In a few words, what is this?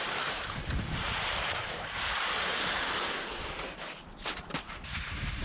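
skis on snow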